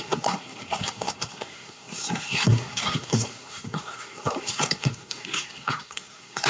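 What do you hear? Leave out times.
A small cardboard shipping box and its plastic wrapping being torn open by hand: scraping, rustling and clicking.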